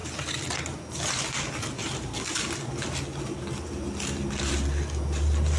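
Dry banana-leaf fibre strips rustling and crackling as they are threaded and pressed into a hand weave, with a handful of short scratchy crackles. A low rumble comes in about four and a half seconds in.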